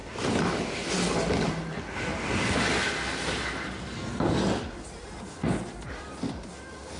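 Cardboard box sliding out of an outer shipping carton with a scraping rustle, then two sharp knocks about a second apart as the cardboard is set down on a table.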